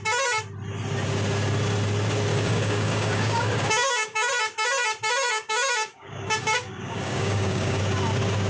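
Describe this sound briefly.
Bus engine running under load on a mountain road.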